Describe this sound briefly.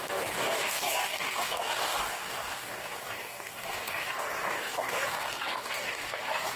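Sea waves breaking and washing over a rocky shore, swelling and falling in repeated surges.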